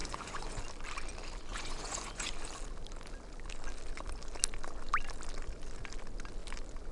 Stor-Tavelsjön, near Långviksvallen
Water lapping against rapidly thawing ice on lake.
29 April 2011, ~13:00